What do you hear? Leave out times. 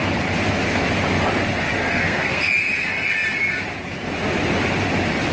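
SUZ 500 track-renewal train working along the track, a steady loud clatter and rumble of its machinery and wheels.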